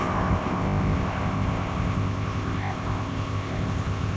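MTR Kwun Tong line M-Train electric multiple unit running at speed, heard from inside the carriage: a loud, steady rumble of wheels on rail with a constant low hum.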